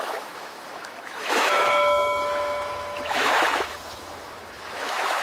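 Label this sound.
water waves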